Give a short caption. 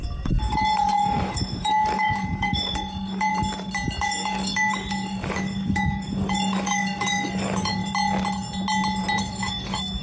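Several cowbells on grazing cows clanking and ringing irregularly as the animals move their heads.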